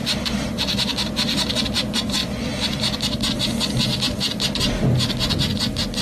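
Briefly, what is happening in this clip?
Ballpoint pen scratching faintly across drawing paper in rapid, short hatching strokes that come in bursts.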